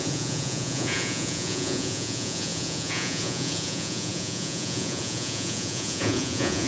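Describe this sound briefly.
CNC oxy-fuel cutting torch hissing steadily as its gas jet cuts through steel plate.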